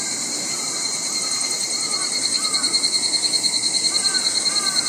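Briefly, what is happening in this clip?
Insects chirping in a steady, high-pitched chorus.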